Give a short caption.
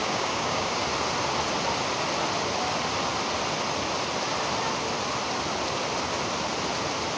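Heavy rain falling in a steady, even downpour, a dense hiss that holds without a break.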